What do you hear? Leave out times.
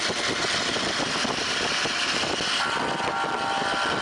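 Wind and road noise from a moving car in traffic, a dense steady rush.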